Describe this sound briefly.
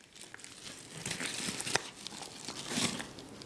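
A postal mailer envelope crinkling and tearing as it is handled and opened by hand: bursts of rustling.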